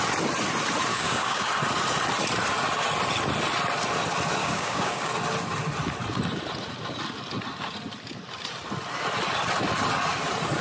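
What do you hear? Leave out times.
Steel-mesh utility wagons rolling over cracked asphalt: wheels rumbling on the rough surface and the metal frames rattling with many small knocks.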